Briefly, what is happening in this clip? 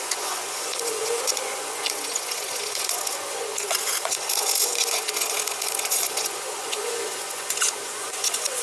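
Sped-up sound of brushing and handling greasy Shimano Deore XT rear derailleur parts in soapy water. It is fairly faint: scattered scratchy clicks and ticks mixed with short squeaky glides.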